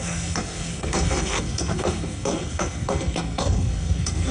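A spatula scraping and clacking against a metal kadhai as chopped spinach and onion are stirred, in irregular strokes a few times a second, over a light sizzle of the greens sautéing. The spinach is being fried dry to drive off its water.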